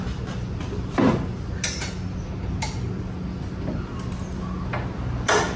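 A few sharp metallic clicks and clinks of bolts and a hex key being handled while fitting a steel motorcycle rear-box bracket, with two louder clicks, one a little over a second in and another near the end.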